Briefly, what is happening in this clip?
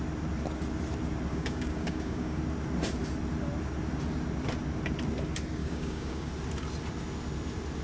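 Steady low rumble of engine and airframe noise inside the cabin of a Boeing 787 airliner, with scattered light clicks and rattles.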